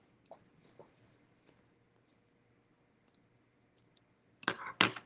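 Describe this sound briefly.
Light clicks and taps of a stylus on a tablet screen as notes are drawn on the slide.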